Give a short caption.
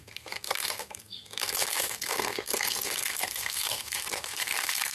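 Shiny plastic wrapper of a mini Beng-Beng chocolate wafer bar crinkling and tearing as it is opened by hand. The crackling comes in two long spells, with a few separate crinkles between them.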